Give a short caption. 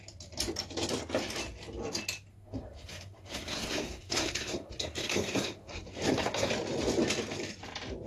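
Someone rummaging through loose plastic Lego pieces, searching for a missing part. Irregular clicking, rattling and rustling comes in bursts with short pauses.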